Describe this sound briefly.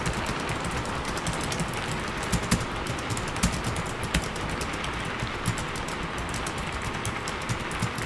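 Computer keyboard typing, a steady patter of key clicks, over an even hiss of rain: a rain-and-keyboard ambience track.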